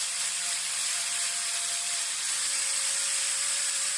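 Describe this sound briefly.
Electric angle grinder fitted with a sanding disc, running steadily at full speed with a steady whine over a hiss, while the edge of a steel wood chisel is ground against the disc to sharpen it.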